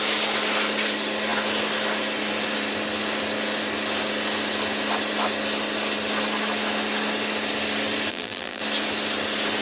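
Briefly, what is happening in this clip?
Pressure washer running.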